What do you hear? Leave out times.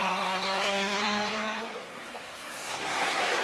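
2014 World Rally Cars' 1.6-litre turbocharged four-cylinder engines driven hard, four cars in turn: each one's pitch repeatedly drops and climbs again as the driver brakes, shifts and accelerates through the bends.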